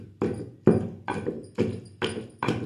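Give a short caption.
A pestle pounding peanut chutney paste in a heavy stone mortar.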